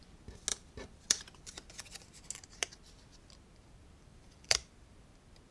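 Scattered light clicks and paper rustle from hands handling a small die-cut paper figure and a coin while sticking them together with 3D foam adhesive dots, with one sharper click about four and a half seconds in.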